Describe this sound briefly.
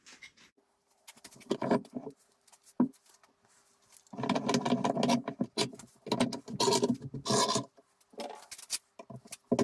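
Steel jaw plates and hand tools clinking, knocking and scraping against a cast-iron Woden M130 bench vice as the jaws are worked on, in uneven clusters with a faint metallic ring.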